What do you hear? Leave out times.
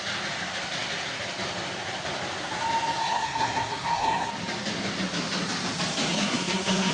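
Darjeeling Himalayan Railway steam locomotive passing close by on street track, a steady noisy rush of steam and running gear.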